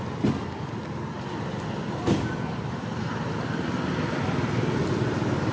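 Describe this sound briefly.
Steady outdoor background rumble like distant road traffic.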